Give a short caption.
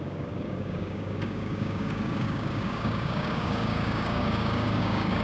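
Polaris Ranger XP 900 UTV, its bed loaded with firewood, driving past.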